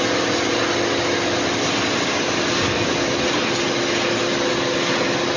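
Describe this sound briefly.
Steady hum of workshop machinery running, a few held tones over a noisy wash, with faint irregular clicks.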